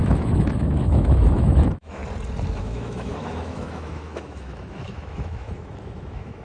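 Heavy wind rushing over the microphone of a moving car for about two seconds, cut off suddenly. Then a Tata Safari SUV's diesel engine and tyres on a dirt track, a steady lower sound that slowly fades.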